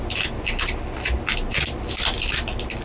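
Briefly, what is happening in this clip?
Close-miked fingertips and fingernails pinching and rubbing a small thin item, making a dense, irregular run of crisp crackles and clicks, with a few sharper clicks scattered through.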